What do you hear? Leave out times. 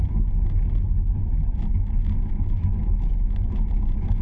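Kobelco SK140 excavator's diesel engine running steadily, a loud low drone with no change in pitch.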